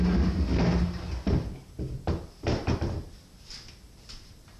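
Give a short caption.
Wooden knocks and thuds as a home-made birch didgeridoo is handled and laid down on a wooden table.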